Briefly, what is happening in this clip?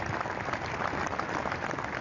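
Sustained applause.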